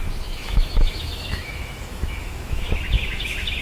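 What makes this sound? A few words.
bird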